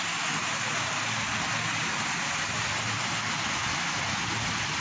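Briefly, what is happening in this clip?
Many water jets of the Latona Fountain at Versailles splashing and falling into its basin: a steady, even rush of spray.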